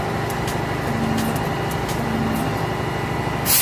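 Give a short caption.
The diesel carrier engine of a Tadano Faun ATF 70-4 all-terrain crane runs steadily at idle.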